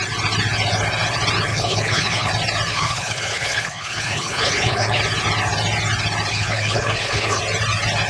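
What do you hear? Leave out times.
Heavy-equipment engine running steadily: a loud, continuous drone whose tone swirls slowly without ever stopping.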